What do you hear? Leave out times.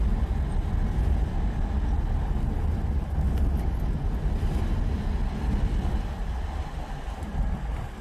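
Road and wind noise of a moving car.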